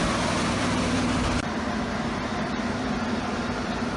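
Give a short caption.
A 'Baby Godzilla' diesel foundry burner running with a steady rushing noise and a low hum.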